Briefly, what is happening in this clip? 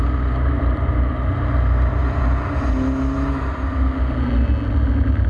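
KTM X-Bow's turbocharged Audi four-cylinder engine running hard on track, its note shifting a few times as the driver works the throttle and gears. It is heard from the open cockpit, with a steady rush of wind and tyre noise under it.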